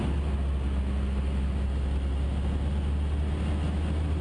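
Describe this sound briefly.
Cessna A152 Aerobat's four-cylinder Lycoming O-235 engine and propeller heard from inside the cabin in flight, a loud steady drone.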